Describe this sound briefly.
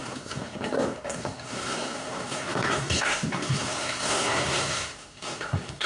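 An airblown inflatable being unpacked by hand.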